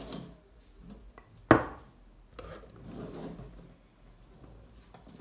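Hands handling a hanging planter and its wire hanger among pothos leaves: rubbing and scraping, with one sharp knock a little under one and a half seconds in.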